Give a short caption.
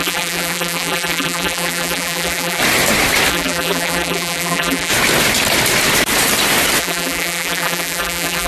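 Hail pelting down: a dense, steady hiss of countless small ticks from pellets striking the ground and surfaces.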